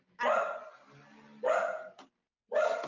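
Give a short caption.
A dog barking repeatedly: a run of short, separate barks with brief pauses between them.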